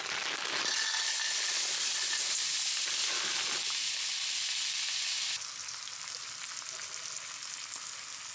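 Fat sizzling in a non-stick frying pan, then diced pyttipanna (potato and meat hash) frying in it. The sizzle drops in level about five seconds in and cuts off suddenly just before the end.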